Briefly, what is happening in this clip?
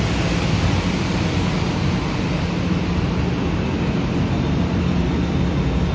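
A São Paulo Metro train standing at the platform with its doors open, its onboard equipment giving a steady low hum under an even rushing noise.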